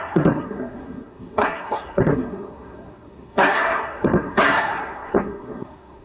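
Gunfire: about ten shots, singly and in quick pairs, each a sharp crack that rolls off into a long echo. A short falling whine comes about one and a half seconds in.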